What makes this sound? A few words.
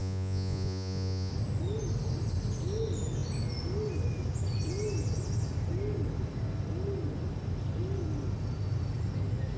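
nestling birds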